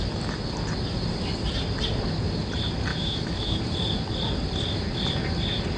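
Insects chirping: a steady high trill throughout, joined about two and a half seconds in by a regular chirp repeating a little more than twice a second.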